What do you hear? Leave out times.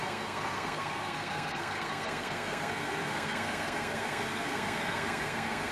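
Ultrasonic cleaning tank running, with water churning and a circulation pump motor humming, as a steady dense noise.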